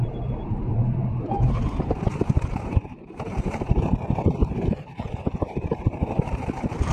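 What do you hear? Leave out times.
Street traffic noise.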